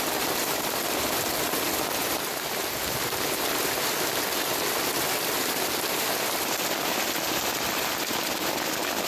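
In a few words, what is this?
rain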